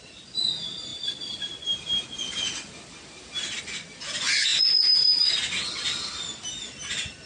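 Birds chirping and whistling in high thin calls, one long call slowly falling in pitch early on, with a louder short burst of noise about four and a half seconds in.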